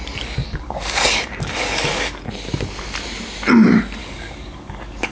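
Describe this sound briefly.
Close-miked eating by hand: steady chewing, lip smacks and small wet clicks of rice and chicken being mouthed.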